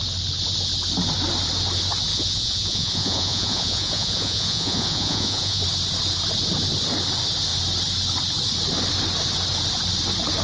Soundscapes > Nature
Mississippi Missouri RiverConfluence
09/02/2025 ~ 3:00pm Sitting at the confluence point of the Mississippi and Missouri River Rolling with the Zoom f8n Pro and Audio Technica BP4025
mississippiriver, fieldrecording, bp4025, confluence, missouririver